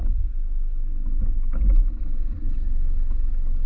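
Steady low rumble of a boat's outboard motor running at low speed as the boat moves slowly on the water, with a few short knocks.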